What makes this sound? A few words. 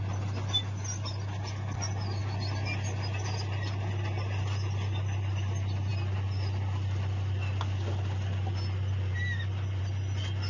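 diesel engine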